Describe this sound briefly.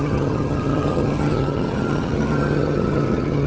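Yamaha Grizzly 700 ATV's single-cylinder four-stroke engine running under load up a rough trail, its pitch rising and falling with the throttle. A couple of short knocks come as it rides over rocks.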